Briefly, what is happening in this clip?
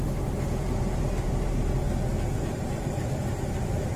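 Steady engine and road rumble of a Toyota Vios under way, heard from inside the cabin.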